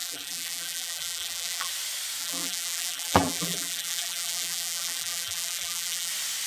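Strips of beef frying in a hot wok on a gas hob: a steady sizzle while they are stirred, with one sharp knock about three seconds in.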